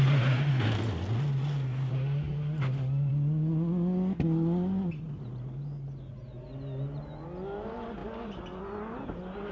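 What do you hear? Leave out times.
600 hp turbocharged rallycross cars driven hard: the engine note climbs through the gears with quick upshifts, drops off when lifting and picks up again, over and over.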